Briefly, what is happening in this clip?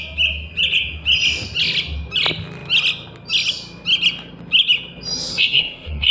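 Young yellow-vented bulbul (trucukan) chick calling.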